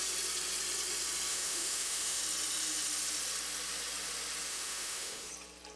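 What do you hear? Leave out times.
Kitchen faucet running into a red enamel stovetop kettle as it is filled.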